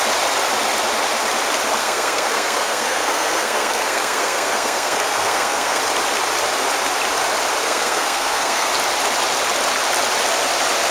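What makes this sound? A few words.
stream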